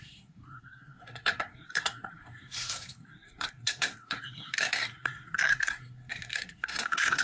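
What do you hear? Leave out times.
Handful of metal bolts clinking against each other and tapping on a plastic PVC end cap as they are handled and pushed into its holes.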